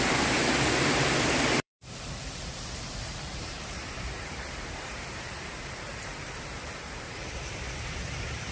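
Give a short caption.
Heavy tropical rain pouring steadily on roofs and trees.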